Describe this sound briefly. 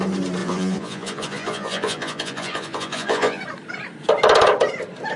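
Metal putty knife scraping and spreading white body filler on a rusty steel car bonnet and its plastic mixing sheet: a run of short scrapes and clicks.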